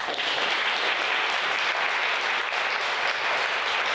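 Audience applauding, the clapping starting suddenly and holding steady at full strength.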